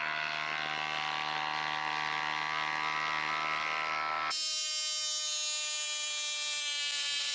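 Hilti Nuron cordless impact driver hammering steadily as it drives a 6-inch lag bolt into a log. About halfway through, the sound jumps abruptly higher in pitch where the recording is sped up, and it keeps running steadily after that.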